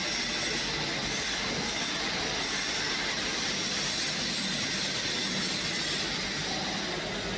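Steady mechanical background noise, an even rushing hum with no clear rhythm or change.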